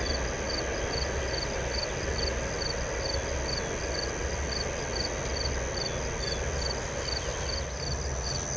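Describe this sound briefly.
Summer insects calling at dusk.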